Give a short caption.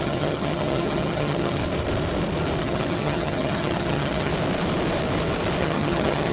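Long March 2D rocket engines at liftoff and climb-out: a loud, steady rush of rocket exhaust noise with deep rumble, unbroken throughout.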